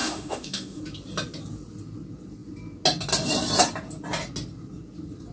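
Steel pots and cooking utensils clinking and clattering on a gas stove as food is handled, with a louder run of clatter about two and a half seconds in.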